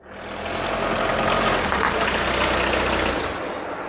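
A motor vehicle's engine running, fading in at the start and easing off about three and a half seconds in. Two sharp clicks come about two seconds in.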